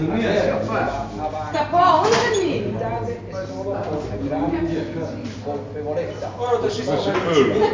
koeln, luebecker str, italian bar - closing time
31.01.2009 1:50, trattoria celentano, nice italian restaurant bar, it's late, closing time, voices
Köln, Deutschland, 31 January 2009